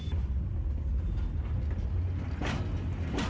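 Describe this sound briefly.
Railway coach wheels rolling along jointed track: a steady heavy rumble with sharp clacks each time a wheel crosses a rail joint.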